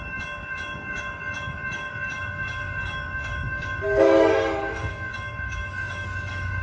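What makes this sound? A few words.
train horn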